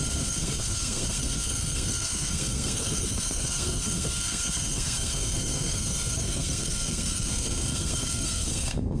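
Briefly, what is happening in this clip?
Cordless drill motor running steadily at speed, spinning a metal part clamped in its chuck while it is sanded smooth, a constant whine over a rough hiss.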